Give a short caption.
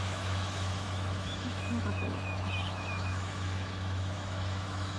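Tractor engine running steadily at working speed as it ploughs the field, a low even drone.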